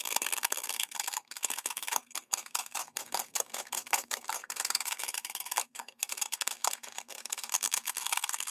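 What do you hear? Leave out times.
Lipstick tubes handled close to the microphone: long fingernails tapping and scratching on the tubes in rapid clicks.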